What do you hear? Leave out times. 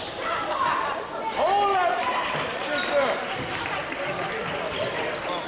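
Basketball game in a gym: a ball bouncing on the hardwood court among shouting voices, echoing in the hall.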